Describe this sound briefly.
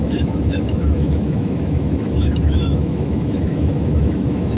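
Steady airliner cabin noise in flight, a low even rumble of engines and airflow heard from inside the cabin at a window seat.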